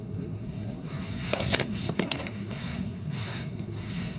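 A few faint clicks and soft rustles over a low steady hum, from a glass spice shaker being handled and shaken over raw chicken drumsticks.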